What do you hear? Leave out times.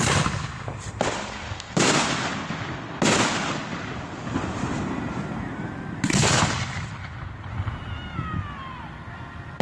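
Aerial firework shells bursting overhead: about nine sharp booms at irregular intervals, each trailing off in a rolling echo.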